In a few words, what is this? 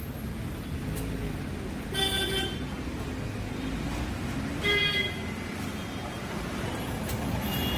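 traffic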